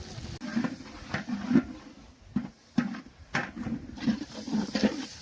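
Water poured into a large metal pot of frying onions and tomatoes, hissing briefly, followed by irregular scrapes and knocks of a metal ladle against the pot as it is stirred.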